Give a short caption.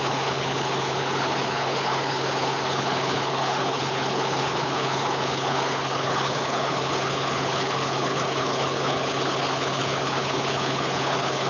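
Steady drone of a helicopter's engine and rotors heard from inside the cabin in level flight: a constant low hum with rushing air noise.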